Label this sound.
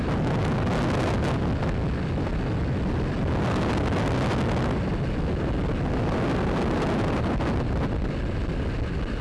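motorcycle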